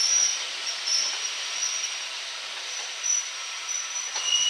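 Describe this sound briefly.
Passenger train running slowly, heard from a carriage window: wheels clicking over rail joints and pointwork over a steady rushing noise.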